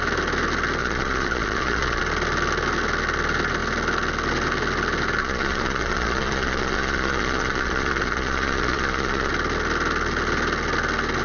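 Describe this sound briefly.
Pietenpol Air Camper's engine and propeller running steadily in flight, with the rush of the slipstream over an outside, wing-mounted microphone. It is a loud, unchanging drone with no change in power.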